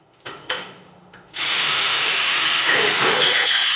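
Battery-powered Kobalt toy reciprocating saw starting up about one and a half seconds in and running steadily as its plastic blade works against a block of wood, after a couple of short clicks.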